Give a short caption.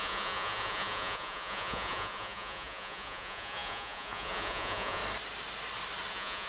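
Sawmill running steadily as a log is fed past the blade.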